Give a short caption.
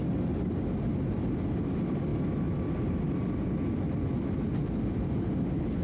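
Airbus A319 cabin noise during approach, heard from a window seat over the wing: a steady low rumble of jet engines and airflow.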